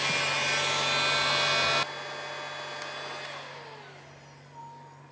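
Electric heat gun blowing hot air with a fan whine while it shrinks a heat-shrink sleeve over a crimped wire splice. It is switched off about two seconds in, and its fan spins down with a falling whine. A short knock comes near the end.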